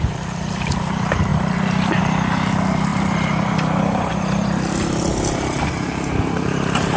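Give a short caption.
A steady low motor drone runs throughout, with a few faint knocks.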